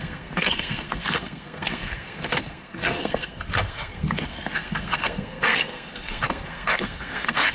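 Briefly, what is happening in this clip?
Classic cross-country skiing on thin snow over a paved path.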